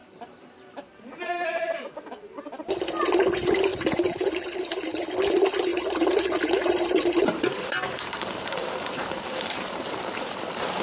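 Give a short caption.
Chickens clucking over a low, steady background, with three sharp knocks.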